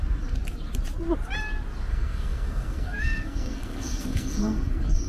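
Street cat meowing a few times as it walks up, with short high meows that rise and fall; two clear ones come about one and two and a half seconds in.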